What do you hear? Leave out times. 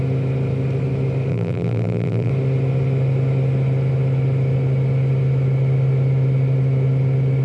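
Turboprop airliner's engines and propellers droning steadily in the climb after takeoff, heard from inside the cabin: a strong low propeller hum with a fainter high turbine whine above it.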